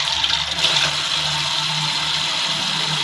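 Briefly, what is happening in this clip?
Tap water running steadily through a flexible bellows faucet extender with a shower-style spray head, splashing into a steel sink. The extender is a splash guard meant to keep the spray off clothes.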